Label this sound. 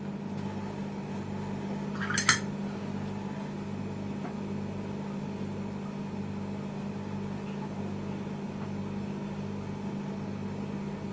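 hum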